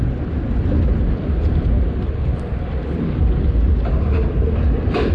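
Low, steady rumble of wind buffeting the microphone, with a brief tap about five seconds in.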